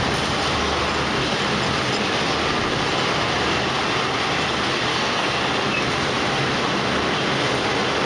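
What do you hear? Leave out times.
Type 22 passenger coaches rolling past as the train pulls out, making a steady noise of steel wheels on rail.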